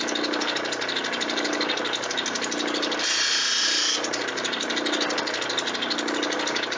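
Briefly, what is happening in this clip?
Lapidary cabbing machine running.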